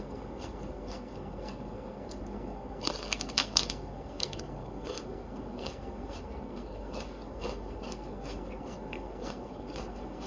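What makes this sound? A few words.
chewing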